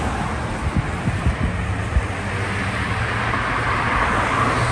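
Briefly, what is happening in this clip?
Street traffic: cars driving past on a residential road, their tyre and engine noise swelling and fading several times.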